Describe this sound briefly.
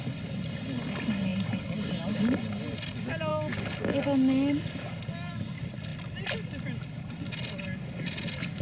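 Outboard motor of an inflatable boat running steadily at low speed, with indistinct voices of people in the boat now and then, and a few light knocks.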